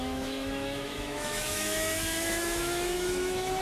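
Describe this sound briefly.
BMW E46 M3 race car's S54 straight-six accelerating hard, heard from inside the cockpit.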